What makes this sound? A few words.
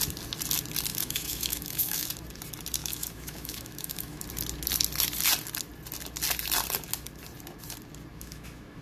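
card pack wrapper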